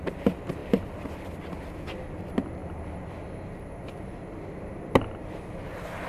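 Bread dough being kneaded and shaped by hand on a floured wooden board: scattered soft thumps and pats, with one sharper knock about four and a half seconds in, over a steady low background noise.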